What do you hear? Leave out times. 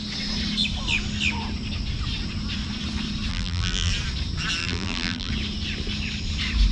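Wild birds chirping and calling at a marsh pond.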